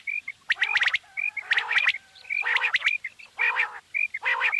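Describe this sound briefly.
Quail calling over and over.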